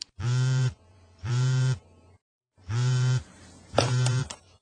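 Telephone ringing tone in double rings: two short buzzy rings, a pause, then two more.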